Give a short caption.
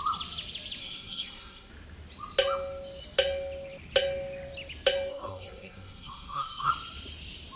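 Birds chirping throughout.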